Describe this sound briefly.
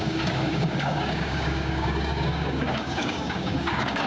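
Hitachi hydraulic excavator's diesel engine running steadily as the machine swings and digs soil.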